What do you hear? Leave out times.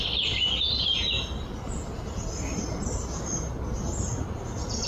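A bird singing.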